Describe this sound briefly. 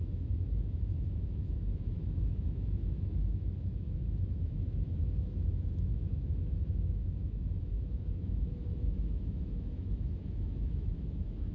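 Steady low rumble of an airliner's engines and airflow heard inside the cabin during the landing approach, with a faint steady hum throughout.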